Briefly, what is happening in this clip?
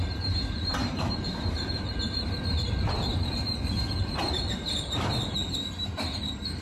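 Container wagons of a long intermodal freight train rolling past with a steady low rumble.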